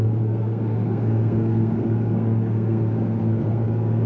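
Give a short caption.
Cabin noise of a Pilatus PC-12 in flight: its single Pratt & Whitney PT6A turboprop engine and propeller give a loud, steady low drone with a strong low hum.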